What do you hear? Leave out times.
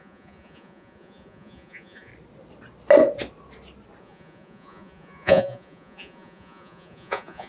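Sparse metallic knocks from a stainless steel grinder jar and its lid.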